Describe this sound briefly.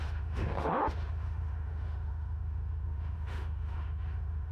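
A steady low engine drone.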